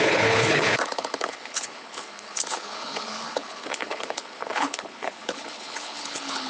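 Small clicks and taps of hands handling a baked polymer clay figure and its wire armature, with one sharper tap about four and a half seconds in. Before that, a steady noise stops abruptly a little over half a second in.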